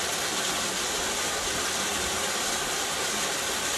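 Small waterfall pouring over rock ledges into a pool: a steady, even rush of water.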